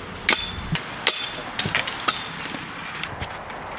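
Sharp clacks of a stunt scooter's wheels and deck knocking on concrete, four or five separate hits about a second apart.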